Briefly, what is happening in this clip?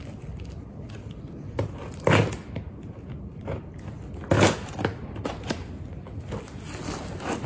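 Cardboard shipping box being opened by hand: packing tape and cardboard tearing and crinkling in irregular bursts, with knocks as the box is handled.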